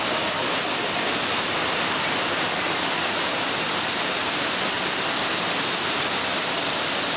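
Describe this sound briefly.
Heavy rain falling in a steady downpour, a dense even hiss.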